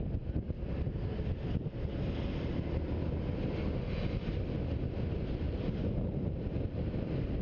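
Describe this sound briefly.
Motorbike riding through town traffic, heard from a GoPro mounted on the bike: a steady, heavy rumble of wind buffeting the microphone over the road and engine noise.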